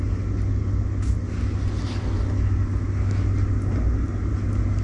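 Steady low hum with faint background noise and a couple of faint ticks; no speech.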